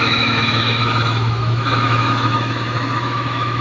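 Diesel engine of a heavy tarp-covered truck with two rear axles, working steadily as it climbs the hill past the camera. It is a deep, steady drone, and its higher tones change about two seconds in.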